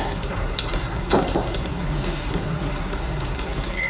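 Spring rolls deep-frying in hot oil: a steady sizzle with fine, irregular crackling as the oil bubbles around them.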